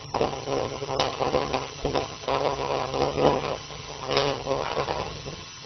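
Cat shifting and scratching about in a plastic toilet-training litter tray, its paws rustling and crunching the litter granules in irregular scrapes, with a couple of sharper clicks against the plastic.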